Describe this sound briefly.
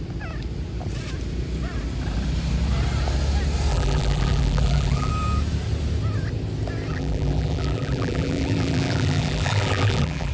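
Macaque coo calls.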